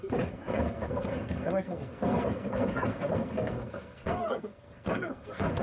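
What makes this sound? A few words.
wrestling mat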